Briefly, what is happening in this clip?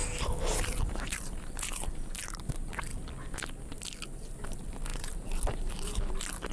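Close-miked eating of a Korean fried chicken drumstick: biting and chewing the crispy coating, with many quick crunches and crackles.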